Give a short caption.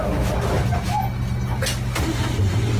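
Automatic-transmission city bus running, heard from inside the cabin near the driver: a steady low drone, with a few sharp clicks and rattles from the interior.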